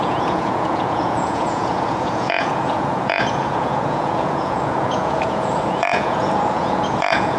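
Four short, harsh animal calls, each a fraction of a second long. They come in two pairs, one about two and a half seconds in and one near the end.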